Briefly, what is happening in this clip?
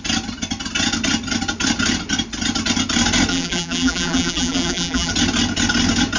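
Boat's V8 inboard engine running with a wet exhaust from twin transom outlets, water splashing from them.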